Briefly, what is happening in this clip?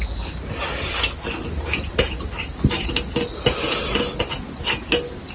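Steady high-pitched chirring of crickets in the background, with faint clicks of steel dishes and eating sounds.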